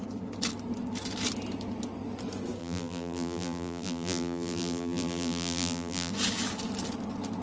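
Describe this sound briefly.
Clear plastic packaging crinkling and rustling in irregular bursts as it is handled, with a low steady hum underneath.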